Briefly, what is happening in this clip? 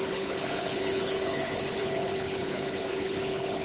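Biesse CNC router cutting arcade cabinet panels out of melamine board: a steady machine drone from the spindle and cutter working the sheet, with a couple of held tones that fade in and out.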